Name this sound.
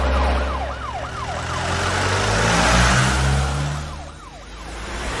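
police siren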